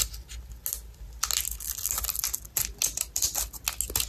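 Scissors cutting across the top of a foil Yu-Gi-Oh booster pack, the foil wrapper crinkling in a run of sharp crackles and clicks.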